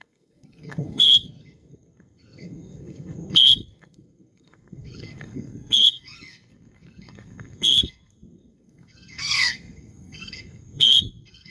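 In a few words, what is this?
parrot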